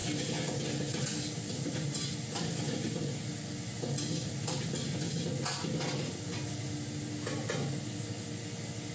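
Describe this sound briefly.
Metal ladle stirring and scraping in a large steel pan of food cooking on the stove.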